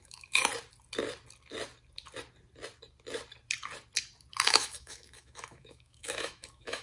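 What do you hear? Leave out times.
Close-miked chewing of crisp fried battered food.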